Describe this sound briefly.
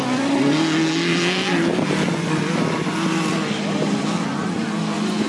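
Autocross racing car engines on a dirt track, revving hard and climbing in pitch through the gears several times.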